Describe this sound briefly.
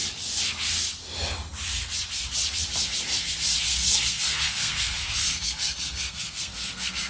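A chalkboard being erased with a cloth duster.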